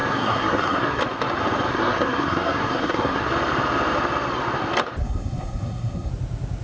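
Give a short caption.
2013 Honda CB500X's parallel-twin engine running as the bike rides a dirt road, with a hiss of wind.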